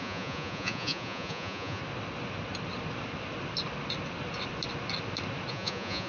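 Small metal spoon clinking against a miniature cooking pot while stirring: a few scattered light taps, then a quick run of clicks in the second half.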